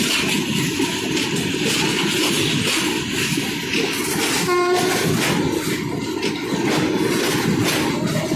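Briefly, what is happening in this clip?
Goods train of open steel wagons rolling past close by: a steady rumble of wheels on rail, with repeated sharp clacks as the wheel sets cross rail joints.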